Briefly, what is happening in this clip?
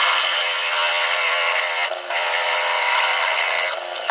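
Turning tool cutting the outside of a spinning olive ash bowl blank on a wood lathe: a loud, steady shearing hiss, broken by a few brief gaps where the tool lifts off the wood.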